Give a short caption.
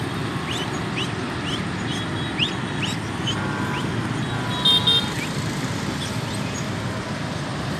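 Steady low rumble of road traffic.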